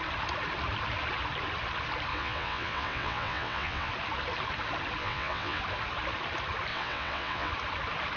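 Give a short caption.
Shallow stream water running steadily over rocks.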